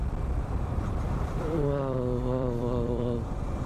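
Steady wind rush and motorcycle running noise while riding. From about two seconds in, a voice holds one drawn-out vocal sound for about a second and a half over it.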